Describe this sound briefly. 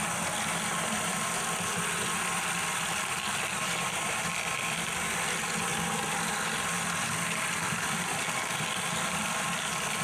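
Märklin H0 model of an SNCB Series 28 electric locomotive running on model track: a steady hum from its motor and the rolling of its wheels on the rails, with a faint chirp in the running noise.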